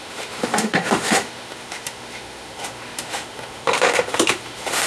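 Handling of a CB radio's metal chassis on a wooden workbench: a few small clicks and knocks, then two short scraping rushes about three and a half and four and a half seconds in as the radio is turned around.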